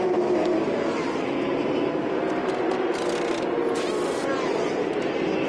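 Racing motorcycles passing on the circuit, each engine note dropping in pitch as it goes by: one at the start and another near the end. A few short clicks come in between.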